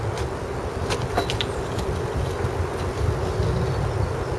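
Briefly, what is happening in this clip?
Steady low outdoor background rumble with a few faint knocks and clicks as a man jumps up to a horizontal metal bar, grips it and pulls himself over it in a chest-ward roll-over.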